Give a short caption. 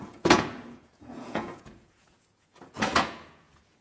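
Irregular metal clanks and knocks, some of them ringing, with short scraping stretches in between, as a steel motorcycle frame and workshop tools are shifted about on a metal workbench and wooden blocks.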